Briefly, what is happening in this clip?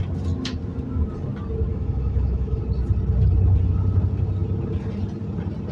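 Interior of an Alexander Dennis Enviro 400 double-decker bus on a Trident 2 chassis on the move: a steady diesel engine drone with the whine of its ZF automatic gearbox.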